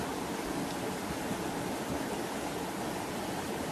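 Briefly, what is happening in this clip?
Steady rushing of flowing stream water, even and unbroken throughout.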